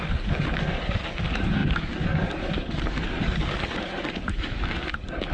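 Bicycle tyres rolling over a loose, stony gravel track: a steady crunch of grit with many small clicks of stones under the wheels, over a low rumble of wind on the microphone.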